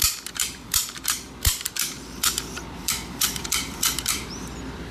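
Antique rim lock's privacy slide being thumbed back and forth over and over, snapping into place with sharp metallic clicks, about three a second at an uneven pace. It is being tested to see that it now stays put and no longer jumps out after its bend was restored.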